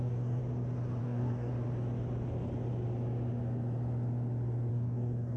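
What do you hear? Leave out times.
The Extra 300S's Lycoming six-cylinder engine and propeller droning steadily, heard from inside the cockpit.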